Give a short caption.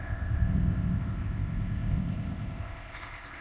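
Lifted Toyota 4x4's engine revving in repeated surges as it claws up a steep, rutted sand bank.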